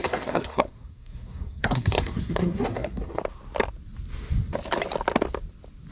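Handfuls of boilies thrown into the lake beside a rowing boat, landing as clusters of short splashes and plops.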